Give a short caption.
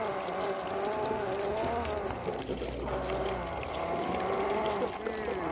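A person's voice droning in long, wavering tones with no words, imitating a truck engine.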